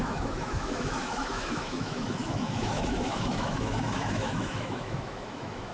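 Ocean surf washing onto the beach, a steady rush that swells about two and a half to three and a half seconds in, with wind rumbling on the microphone underneath.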